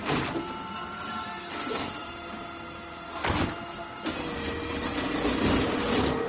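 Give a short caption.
McNeilus ZR automated side-loader garbage truck on a CNG Peterbilt 520 working its lift arm.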